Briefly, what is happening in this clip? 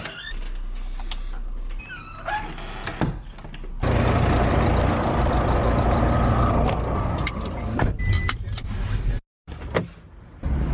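Car running, heard from inside the cabin as a steady noise, in short clips cut together, with scattered clicks and knocks from handling doors and fittings.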